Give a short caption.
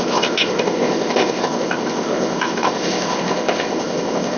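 Black spatula stirring chicken pieces in an aluminium pot, with irregular scrapes and clinks against the metal, over a steady low sizzle of the masala frying.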